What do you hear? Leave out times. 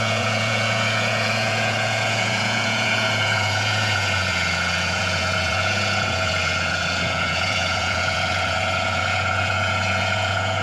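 Komatsu D65 crawler bulldozer's diesel engine running steadily.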